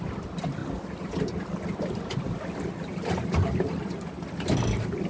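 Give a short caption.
A small fishing boat sitting on the water, with wind on the microphone over a steady low hum and scattered knocks.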